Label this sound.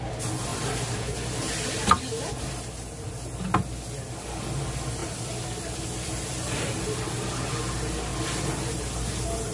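running water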